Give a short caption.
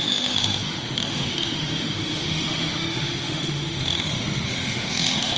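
Steady road traffic noise from vehicles on the road, a continuous low hum and rush.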